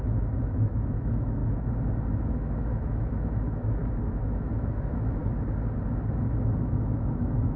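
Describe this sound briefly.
Mercedes-Benz W124-series car driving on an open road: steady engine and tyre-on-road rumble.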